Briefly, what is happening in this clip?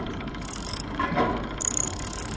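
A steady mechanical hum with several faint steady tones.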